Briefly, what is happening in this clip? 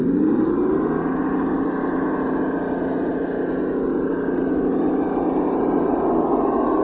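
Traxxas TRX6 6x6 RC crawler under throttle, its running note rising and falling as the throttle is worked.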